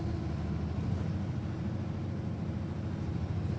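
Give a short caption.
Diesel drivetrain of a 2009 NABI 416.15 transit bus, a Caterpillar C13 ACERT engine driving through a ZF Ecomat 6HP594C automatic, running under way.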